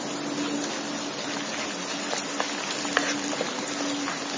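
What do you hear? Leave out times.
Hot chilli oil sizzling and bubbling in a wok around whole chillies, garlic, spices and freshly added spring onions, with many small crackles.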